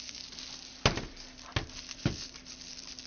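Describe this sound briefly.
Light crackling rustle of a laptop and its packaging being handled.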